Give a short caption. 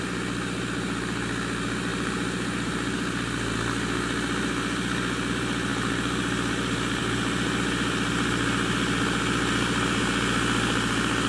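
Same Explorer 90 tractor's diesel engine running steadily under load while it pulls a five-shank Alpego KD 5 subsoiler through the ground.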